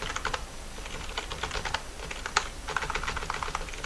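Computer keyboard being typed in quick runs of keystrokes with short pauses between, a command and then a password entered twice, over a faint steady low hum.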